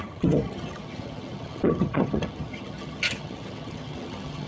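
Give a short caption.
Wooden club knocking on the back of an axe head that is wedged in a log, driving it down to split the wood.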